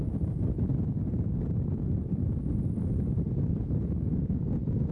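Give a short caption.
Wind buffeting the microphone at the side window of a moving Toyota Land Cruiser FZJ80 on a dirt road: a loud, steady low rumble.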